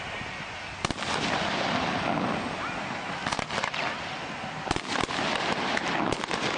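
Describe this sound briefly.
Fireworks display: aerial shells rising on hissing tails and bursting overhead.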